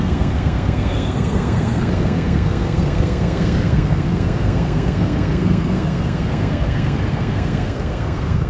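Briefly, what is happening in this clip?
Steady city street ambience.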